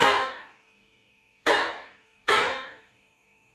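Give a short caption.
Two-post car lift raising a car.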